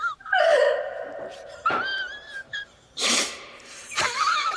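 A person's voice making short non-word sounds, with a loud hissing burst about three seconds in.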